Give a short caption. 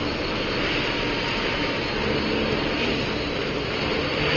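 Skyartec Wasp V3 electric RC helicopter flying, its motor and rotor giving a steady high whine over a broad hiss.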